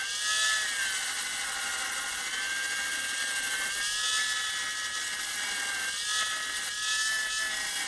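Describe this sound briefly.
Electric angle grinder with a grinding disc grinding rust pitting off a steel hatchet head: a steady high motor whine over gritty hiss, its pitch wavering as the disc is pressed on and eased off.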